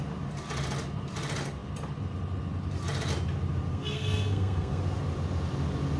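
Industrial sewing machine motor humming steadily, with a few short noisy bursts in the first half as the fabric is fed and handled. A brief high toot sounds about three and a half seconds in.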